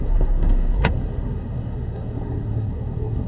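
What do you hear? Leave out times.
A boat's outboard motor running slowly with a steady low rumble that steps louder and quieter several times. Five sharp clunks come with those changes.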